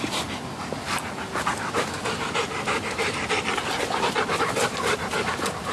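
Young Blue Bay Shepherd panting rapidly, close to the microphone, loudest around the middle.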